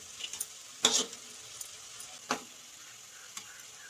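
Colocasia leaf pakoras sizzling steadily in hot oil in a kadhai, with a perforated metal skimmer knocking against the pan about four times as they are stirred and turned.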